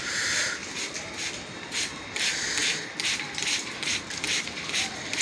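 Hand trigger spray bottle squirting a fine water mist: about a dozen short hissing sprays in quick succession.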